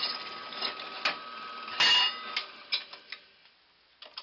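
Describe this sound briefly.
Drill press running with its bit cutting into steel angle iron.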